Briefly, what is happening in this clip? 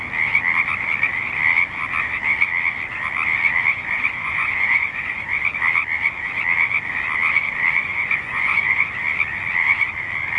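A dense chorus of many frogs croaking at once, the calls overlapping into a continuous pulsing din.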